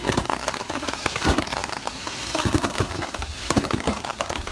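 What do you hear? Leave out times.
Aerial firework shells bursting in a rapid barrage, the bangs overlapping into a continuous din.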